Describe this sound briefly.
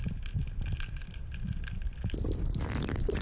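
Underwater sound picked up by a camera on a speargun: a steady low rumble with bubbling and crackle.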